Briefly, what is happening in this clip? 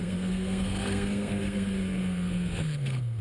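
Ford RS200 Evo's turbocharged four-cylinder engine driven hard, heard from inside the cabin: the revs climb and drop again and again through quick gearshifts and lifts for corners. It is loud, over a steady rush of road noise.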